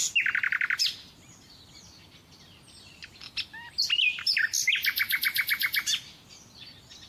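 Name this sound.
bird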